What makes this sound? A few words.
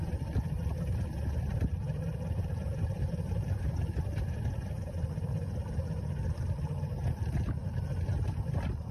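model steam wagon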